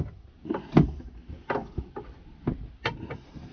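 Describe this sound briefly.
Hand-work noise.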